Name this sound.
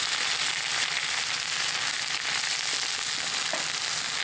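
frying meat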